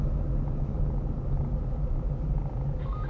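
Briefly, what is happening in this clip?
A car's engine and road noise heard from inside the cabin: a steady low rumble that slowly eases off.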